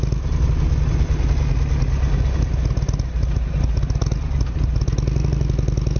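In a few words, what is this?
motorcycle engine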